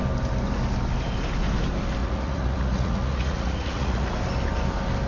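Steady low drone of a car ferry's diesel engines, with wind buffeting the microphone.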